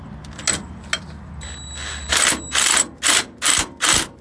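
Hand ratchet wrench worked in quick back-and-forth strokes on the differential's pinion yoke bolt, a short rasp of pawl clicks about two and a half times a second from about halfway through, after a few single clicks.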